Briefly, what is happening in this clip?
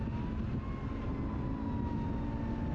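Motorcycle riding through traffic, its engine running under steady wind noise and rising in pitch several times as it accelerates.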